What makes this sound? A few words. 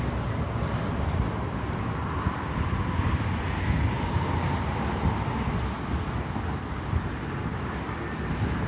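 jet airliner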